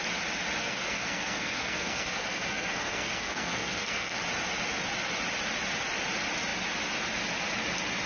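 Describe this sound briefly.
Heavy downpour of rain falling steadily, an even dense hiss, with a few sharp taps now and then.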